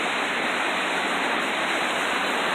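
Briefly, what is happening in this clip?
River whitewater rushing through a rapid: a loud, steady rush of water that holds without a break.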